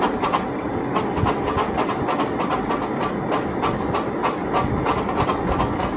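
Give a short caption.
A budgerigar pecking and cracking seed from a person's palm.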